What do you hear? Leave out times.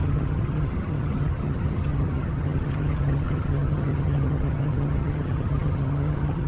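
Steady outdoor rumble by the water.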